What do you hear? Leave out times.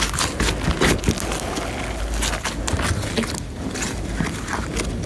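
Hands kneading and pressing a large lump of glossy slime.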